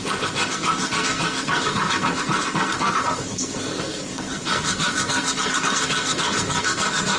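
A coin scraping the coating off a scratch-off lottery ticket in quick, repeated strokes, with a short pause about halfway through.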